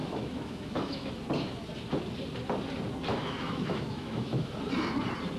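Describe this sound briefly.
Classroom hubbub: many children's and adults' voices talking at once, with irregular knocks and rustles, recorded on an old camcorder.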